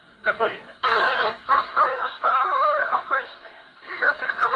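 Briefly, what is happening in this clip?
Loudspeaker of a 2 m FM amateur transceiver.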